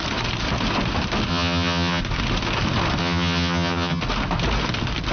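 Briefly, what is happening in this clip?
Hail and heavy rain drumming hard on a car's roof and windshield, heard from inside the car: a dense, steady clatter, very loud.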